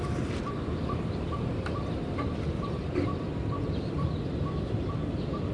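Steady low background noise with a faint, short chirp repeating evenly about two to three times a second, as from an insect or small bird. A light knock comes near the end.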